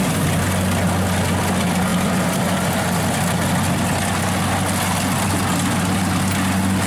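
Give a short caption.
Kubota DC-70 combine harvester's diesel engine running steadily as it cuts and threshes rice, a low even hum with machinery noise over it.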